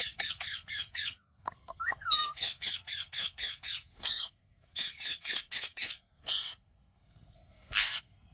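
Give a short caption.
Indian ringneck parakeets screeching.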